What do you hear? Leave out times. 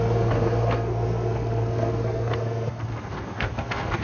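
Yamaha DX39C boat running at speed: a steady engine drone over rushing water and spray along the hull.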